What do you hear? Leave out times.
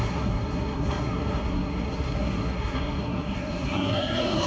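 Subway refuse train of garbage-bin flatcars rolling past, wheels rumbling and knocking over the rail.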